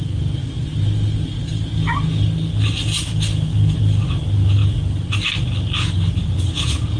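Two kittens scuffling on a hard plastic stand base, with a run of sharp clicks and taps of paws and claws from about two and a half seconds in. A short rising squeak comes a little after one and a half seconds in, over a steady low rumble.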